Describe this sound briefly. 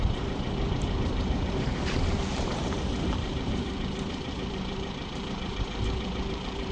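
A vehicle engine running with a steady, constant hum as the recovery truck's crane pulls the car up by rope.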